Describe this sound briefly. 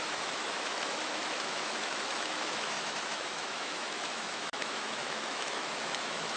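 Heavy rain falling, a steady even hiss with no letup.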